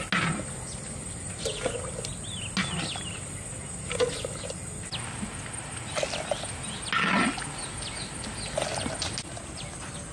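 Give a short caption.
Scattered sharp knocks and clatters of kitchen work, irregularly spaced.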